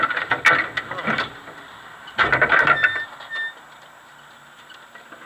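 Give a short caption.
Sharp clicks, knocks and short clattering runs on the stopped race car's body and chassis, picked up through the car-mounted camera, with the engine off.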